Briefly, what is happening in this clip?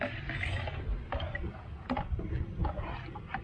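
Water trickling and splashing from a small plastic watering can, with scattered light knocks and splashes as it is handled over a plastic bucket of water.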